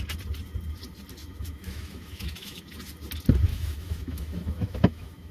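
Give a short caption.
Sandwich frying in a pan on a propane camp stove: a steady low rumble under a faint crackle.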